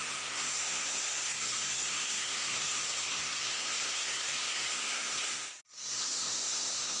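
Steady rushing of a waterfall and the stream below it, a loud even hiss of falling and tumbling water. It cuts out for a split second twice, just after the start and again about five and a half seconds in.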